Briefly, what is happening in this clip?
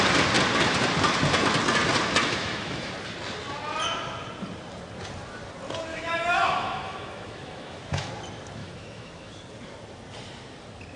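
Arena crowd applauding a won point in a badminton hall.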